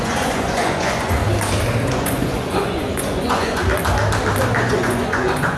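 Table tennis rally: the ball clicking off the paddles and bouncing on the table in a quick run of sharp knocks, over the steady chatter of a busy hall with other tables in play.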